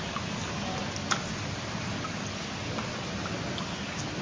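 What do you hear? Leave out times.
A dense crowd of red fish churning the pond surface: steady splashing and sloshing water with many small plops.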